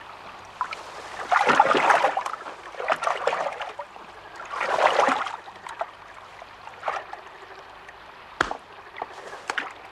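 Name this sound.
water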